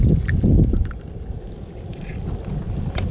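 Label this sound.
wind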